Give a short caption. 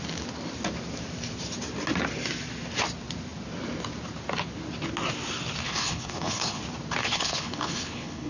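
Paper backing sheets being peeled and crinkled off sticky sand-art boards: soft, irregular crackling and tearing rustles.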